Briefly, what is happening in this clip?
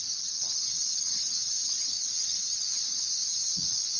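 Dense chorus of jungle insects: a loud, steady, high-pitched buzz that never lets up.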